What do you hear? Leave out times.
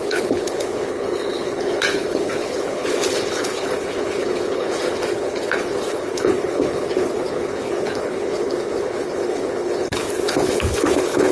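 Seasoned meat strips deep-frying in hot oil in an aluminium pan, a steady bubbling sizzle. Scattered sharp clicks and pops come from chopsticks stirring against the pan.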